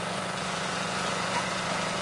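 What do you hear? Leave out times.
Small stationary engine running steadily at an even speed, driving a coconut-frond shredder that spins empty with nothing being fed.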